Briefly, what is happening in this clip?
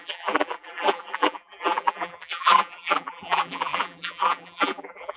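Crunchy blended shaved ice being bitten and chewed.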